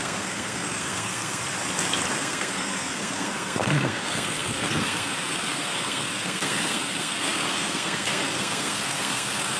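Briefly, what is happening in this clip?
Maida namkeen pieces deep-frying in hot oil in a steel kadhai: a steady sizzle, with a few sharp clicks scattered through it.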